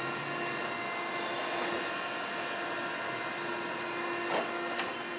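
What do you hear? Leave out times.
Okamoto surface grinder running under hydraulic power, a steady hum with several held tones while the table and cross-feed work.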